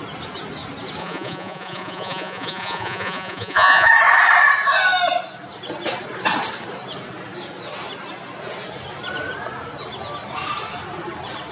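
A rooster crows once, loudly, about three and a half seconds in, the call lasting about a second and a half and falling away at the end.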